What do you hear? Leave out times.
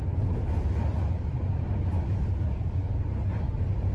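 TTC Toronto Rocket subway train running at speed between stations, heard from inside the car.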